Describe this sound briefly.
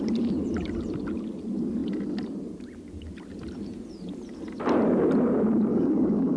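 Water splashing and dripping as a wet fishing net is hauled by hand into a wooden boat, over a steady low rumble.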